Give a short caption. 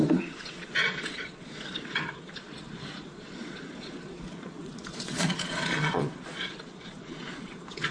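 Metal cutlery clinking and scraping on a ceramic plate, with a few sharp knocks.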